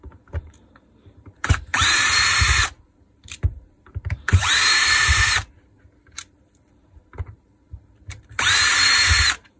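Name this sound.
cordless drill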